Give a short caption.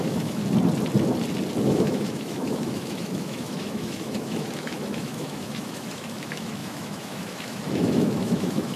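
Thunderstorm: steady rain hissing, with several rolls of thunder rumbling in and fading away.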